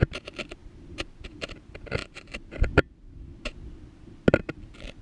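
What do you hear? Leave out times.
GoPro rig in a homemade setup scraping and knocking against the rough wall of a deep borehole as it is lowered.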